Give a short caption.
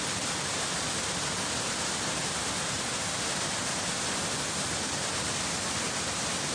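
Waterfall cascading down stepped rock ledges: a steady, unbroken rush of falling water, heavy in hiss.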